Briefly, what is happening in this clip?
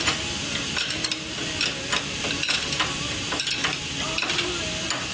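Wrench turning the nut on a bearing-puller tool's threaded rod, with many small metal clicks and scrapes over a steady hiss, as the needle bearing is pulled out of a Toyota 8-inch reverse clamshell differential carrier.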